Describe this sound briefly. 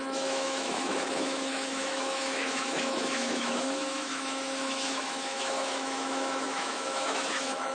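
Car wash pressure-washer spray running.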